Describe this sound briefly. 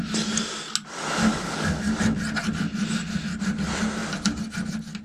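Small hand file worked back and forth in a dovetail slot on the underside of a muzzleloader barrel: a long run of short rasping strokes while the slot is shaped to fit a lug.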